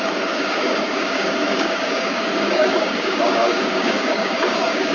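Steady mechanical running noise of a motor-driven machine, even and unbroken, with a faint steady hum-like tone under it.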